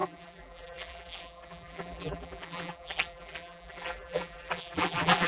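Large knife sawing through the crisp baked crust of a filled baguette on a wooden cutting board: scattered crunches and scrapes, with a few louder crunching strokes near the end.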